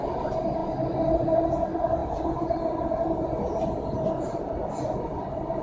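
Delhi Metro train running at speed, heard from inside the carriage: a steady rumble of wheels on rail with a steady whine over it.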